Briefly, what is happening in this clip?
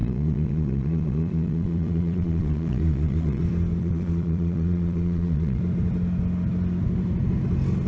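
Turbocharged Subaru Justy engine heard from inside the cabin while driving.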